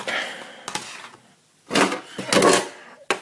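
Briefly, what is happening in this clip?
Handling noise.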